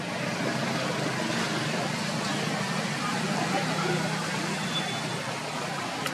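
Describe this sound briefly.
A motor vehicle passing by.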